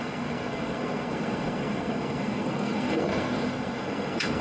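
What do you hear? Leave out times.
2008 Toyota Corolla's four-cylinder engine running in Drive against the brake, heard from inside the cabin, with cylinder 1 misfiring from a failing ignition coil; the revs creep up slightly.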